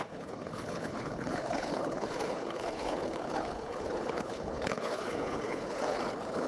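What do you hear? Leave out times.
Skateboard wheels rolling steadily over concrete and asphalt, with a few sharp clacks of the board striking the ground.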